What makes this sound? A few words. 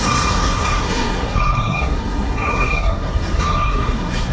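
backup alarm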